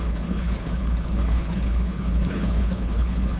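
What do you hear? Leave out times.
Steady low rumble of a car's cabin.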